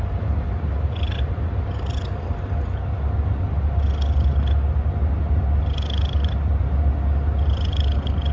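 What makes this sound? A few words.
cat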